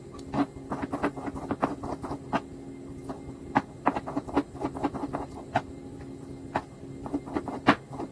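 Kitchen knife slicing tofu into thin strips on a plastic cutting board: quick, irregular taps of the blade on the board, several a second, faint, with a few sharper knocks.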